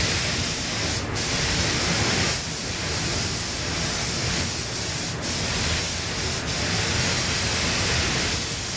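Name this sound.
spray gun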